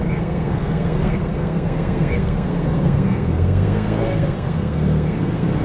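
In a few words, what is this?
bus engine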